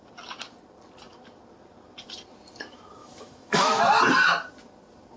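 A person's single loud throat-clearing cough, a little under a second long, about two-thirds of the way in; before it only a few faint clicks.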